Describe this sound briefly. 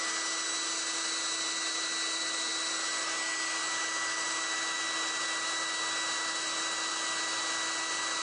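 Handheld hair dryer running steadily on wet paint: a constant rush of air over a high, even motor whine.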